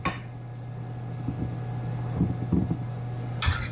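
A spoon knocking and scraping against a pan while spooning tomato sauce over chicken cutlets: a sharp click, a few soft knocks, then a short scrape about three and a half seconds in, over a steady low hum.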